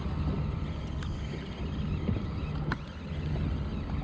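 Yamaha 30 outboard motor running with a steady low hum, with wind rough on the microphone and a couple of faint clicks.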